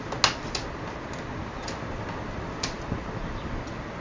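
Plastic screen bezel of an HP Compaq nx7300 laptop being pried at with a thin tool: one sharp click about half a second in, then a few fainter scattered clicks and ticks as the bezel is worked loose.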